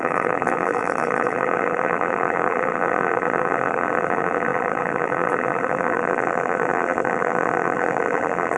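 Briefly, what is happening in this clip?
Airbus A320 cabin noise in flight, heard from a window seat beside the wing engine: a steady, loud jet-engine drone and airflow rush with several steady engine tones running through it.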